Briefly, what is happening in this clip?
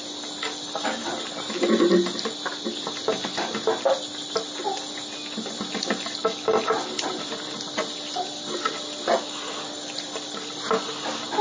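Close-up eating sounds of a meal of rice and curry eaten by hand: wet chewing and lip-smacking clicks in irregular clusters.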